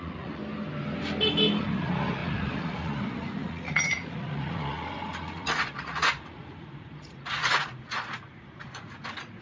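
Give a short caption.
Metal motorcycle engine parts clinking and knocking as the split crankcase and its transmission gears are handled: a few sharp metallic clinks.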